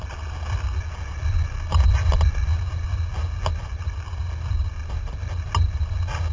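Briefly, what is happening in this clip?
Wind buffeting a boom-mounted camera on a windsurfer under sail, a steady low rumble, with irregular sharp knocks and splashes as the board hits the chop.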